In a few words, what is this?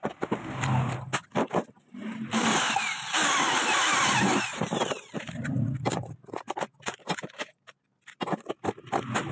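electric drill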